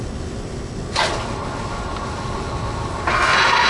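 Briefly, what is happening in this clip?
Hospital bed being lowered and its side rail raised.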